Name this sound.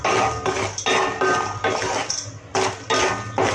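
spatula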